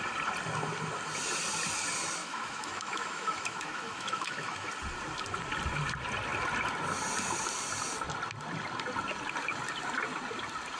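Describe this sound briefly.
Scuba diving underwater ambience heard through a camera housing.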